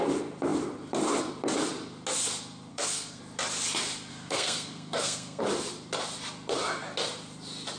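Broom sweeping sawdust across a laminate floor in short repeated strokes, about two a second at first, spacing out and fading near the end.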